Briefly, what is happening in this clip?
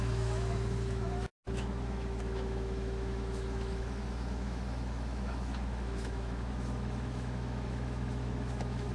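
Mini excavator's diesel engine running steadily at a constant low hum, with a steady whine above it, as the machine works its bucket.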